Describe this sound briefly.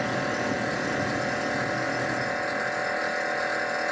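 A small motor-driven machine running steadily, a constant hum with several fixed pitches that does not change speed.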